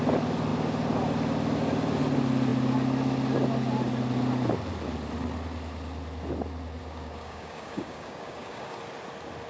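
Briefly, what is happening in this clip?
Motorboat engine running at speed over the rush and splash of its wake.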